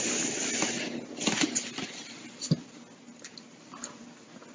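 Dog rubbing and wriggling on a wooden floor: a rustling scuff of fur on the boards that is loudest in the first second, then a few light taps and clicks as it shifts.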